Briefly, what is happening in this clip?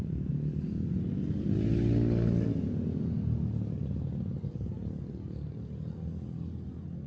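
A motor vehicle passes close by over a steady low traffic rumble.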